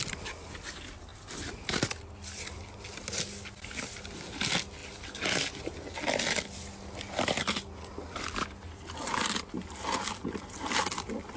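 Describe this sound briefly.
A cow chewing celery stalks.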